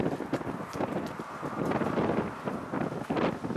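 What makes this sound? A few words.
wind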